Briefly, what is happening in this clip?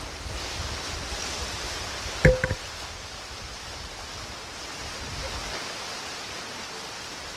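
Sea waves washing steadily against the shore, a continuous surf hiss with some wind on the microphone.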